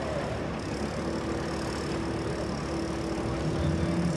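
A boat engine idling steadily, with a steady hum coming in about a second in.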